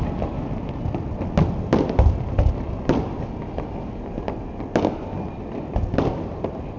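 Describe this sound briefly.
Fireworks display: aerial shells bursting one after another in a string of sharp bangs and deep booms at irregular intervals.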